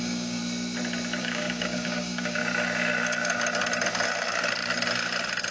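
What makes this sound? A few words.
bench grinder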